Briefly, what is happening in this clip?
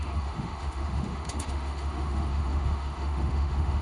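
Ratchet chain binder being worked to slacken a tie-down chain.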